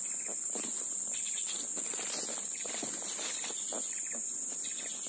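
A steady, high-pitched chorus of tropical insects runs unbroken, with the scattered light rustle and crunch of footsteps moving through dry leaves and undergrowth.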